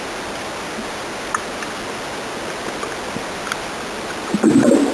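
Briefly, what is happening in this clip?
Underwater sound picked up by a camera in its waterproof housing.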